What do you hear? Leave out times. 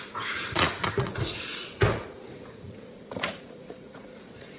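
Kitchen things handled on a countertop during cooking prep.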